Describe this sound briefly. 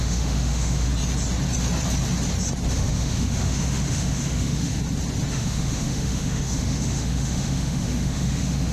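Steady low rumble of a car driving at speed on a rain-soaked highway, heard from inside the cabin, with an even hiss of wet tyres and rain over it.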